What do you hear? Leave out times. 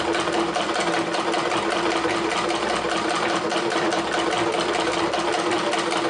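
Antique Dürkopp treadle sewing machine stitching steadily: a rapid, even clatter of the needle mechanism with a steady hum underneath.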